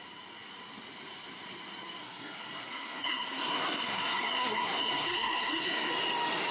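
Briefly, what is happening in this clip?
Diesel locomotive hauling a long freight train approaches and passes close by, growing louder.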